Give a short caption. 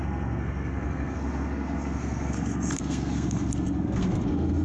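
Double-decker bus engine running under the passengers on the upper deck as the bus moves in traffic.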